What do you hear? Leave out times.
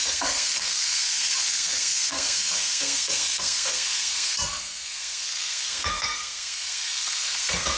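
Chopped beef and onions sizzling in a hot skillet, stirred and scraped with a spatula.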